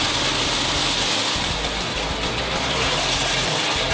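Vibratory finishing bowl running, its load of fine stone media churning with a steady low hum and hiss as it polishes parts.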